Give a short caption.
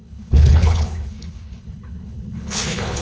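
A sudden heavy thump in the toilet drain line, from a burst of air shot down the clogged line with an air-powered drain gun. Water sloshes and gurgles in the bowl after it.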